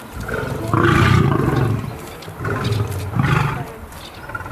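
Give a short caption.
Lions roaring.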